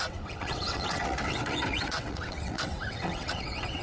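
Radio-controlled Team Associated DR10 car driving on a dirt track: a faint motor whine that rises and falls with the throttle, with scattered clicks and knocks from the car as it runs.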